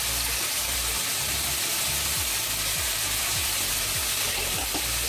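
Chicken breast sizzling steadily in olive oil in a frying pan.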